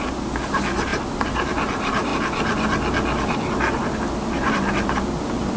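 Plastic palette knife stirring heavy-body acrylic paint into glazing medium, giving faint, quick, repeated scraping strokes.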